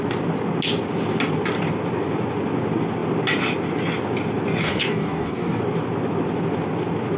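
A few light clicks and taps as small cardboard pieces and scissors are handled on a wooden tabletop, the sharpest about a second in and a pair near five seconds, over a steady low background hum.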